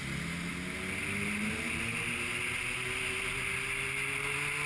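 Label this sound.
vehicle engine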